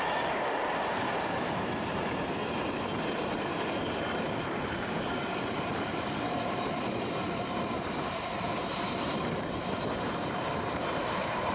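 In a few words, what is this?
freight train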